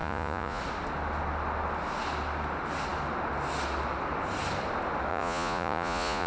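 Loud, steady road-traffic noise, a dense hiss over a low rumble, with faint light ticks at irregular intervals.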